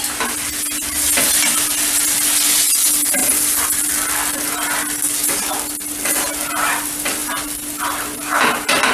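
A spatula stirring and scraping millet and moong dal batter around a hot nonstick kadai as the batter sizzles and cooks, thickening into a dough. A faint steady hum runs underneath.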